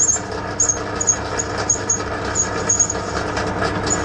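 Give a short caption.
Benchtop drill press running, its twist bit cutting into knife steel with cutting oil and giving a high squeal over the motor's steady hum.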